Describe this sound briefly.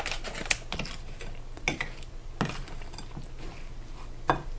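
Spoon scooping sliced apple pie filling out of a bowl into a plastic gallon freezer bag: the bag crinkles in irregular spells, with scattered clicks and scrapes of the spoon against the bowl.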